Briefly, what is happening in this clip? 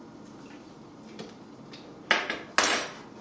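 Kitchenware knocks.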